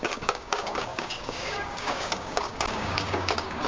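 Kitchen clatter at a food prep counter: rapid clicks and knocks of utensils and food being handled, with voices in the background. A low steady hum sets in near the end.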